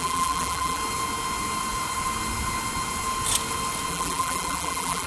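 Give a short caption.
A few light clicks and taps of a metal square and marker being set on a steel flat bar as a cut line is marked, over a steady hiss with a thin steady whine.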